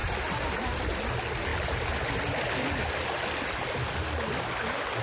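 Shallow floodwater flowing and rushing steadily across a flooded lane, a continuous watery hiss.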